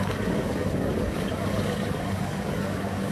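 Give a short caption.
Kubota DC-60 rice combine harvester running while cutting and threshing rice: a steady mechanical din from its engine and threshing gear.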